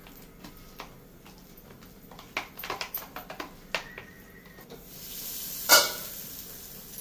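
Hands squishing and mixing gram-flour batter in a steel bowl, with many small clicks against the metal. About four and a half seconds in, potato slices start sizzling in hot oil in a frying pan, and a loud clang of a steel pan lid on the counter comes a second later.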